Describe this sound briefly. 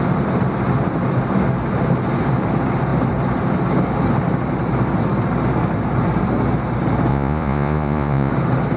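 Panzer 38(t) tank's engine running steadily as the tank drives along, heard from on board.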